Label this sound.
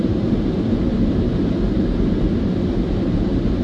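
car wash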